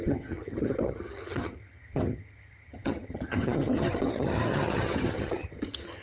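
A long cardboard product box being handled and turned over: a few sharp knocks, then a stretch of cardboard rubbing and sliding under the hands.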